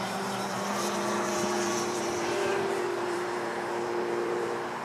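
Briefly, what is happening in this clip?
Radio-control 70-inch Slick aerobatic plane flying overhead, its motor and propeller running steadily. The pitch steps up and down with the throttle through the manoeuvres.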